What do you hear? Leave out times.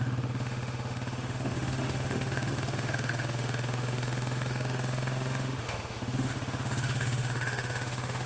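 Royal Enfield Classic 350's single-cylinder engine running under way through a free-flow C-bend header pipe and a replica silencer. The exhaust note is steady and low, and it drops and picks up again several times as the bike is ridden.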